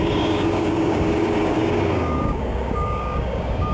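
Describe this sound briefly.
FMWorld crawler combine harvester running, its engine loud and steady.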